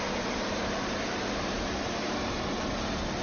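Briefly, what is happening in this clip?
The diesel engine of a 710 EVO articulated four-wheel-drive tractor running steadily under load while pulling a six-tine paratill through the soil, a loud, even drone.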